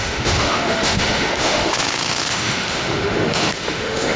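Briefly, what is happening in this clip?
Airsoft guns firing in rapid full-auto bursts.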